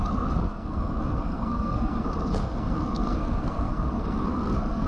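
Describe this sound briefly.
Wind buffeting the microphone of a bike-mounted camera moving at road-cycling speed, with tyre and road noise underneath: a loud, steady rush.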